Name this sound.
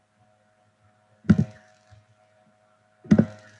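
mouse click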